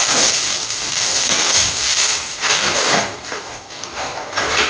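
Crinkling and rustling of shiny foil gift wrap being pulled off a present, uneven with a few sharper crackles. Near the end it turns to quieter handling of the cardboard gift box.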